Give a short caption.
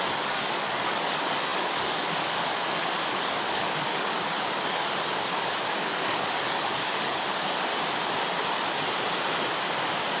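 Rushing water, a steady, unbroken rush without the rise and fall of breaking waves.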